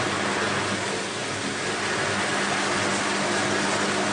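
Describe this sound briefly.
Beko WMY 71483 washing machine switching into a water phase.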